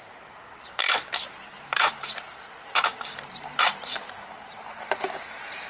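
A bottle of white glue being squeezed out into a plastic tub, giving four short, sharp spurts of noise about a second apart as the nearly empty bottle sputters air and glue from its nozzle.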